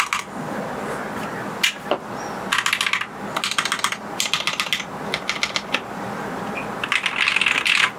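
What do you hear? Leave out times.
Typing on an RK71 mechanical keyboard fitted with milky green linear switches and lubed stabilizers.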